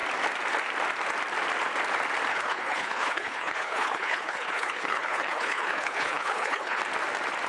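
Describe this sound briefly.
A large group applauding, a dense, steady clatter of many hands clapping.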